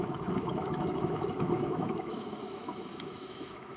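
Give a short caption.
Scuba diver breathing through a regulator underwater.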